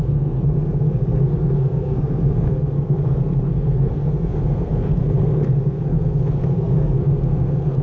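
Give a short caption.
Steady wind buffeting and road vibration rumbling on a bicycle-mounted action camera's microphone while riding at about 23 mph.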